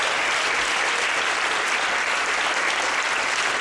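Congregation applauding steadily, many hands clapping together in an even wash of sound.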